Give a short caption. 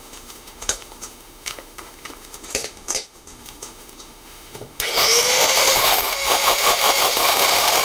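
Electric hand mixer whisking softened cream cheese and melted chocolate in a stainless steel bowl.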